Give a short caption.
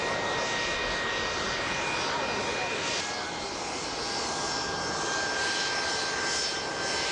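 Gulfstream C-20 jet's twin Rolls-Royce Spey turbofans running at taxi power: a steady high whine over a roar.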